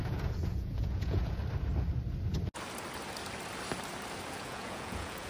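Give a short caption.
Heavy rain drumming on a car's roof and windscreen, heard from inside the moving car over a low rumble.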